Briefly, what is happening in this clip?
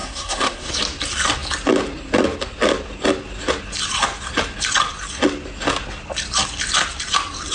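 Close-miked crunching of ice between the teeth. Hard clear ice cubes are bitten loudly.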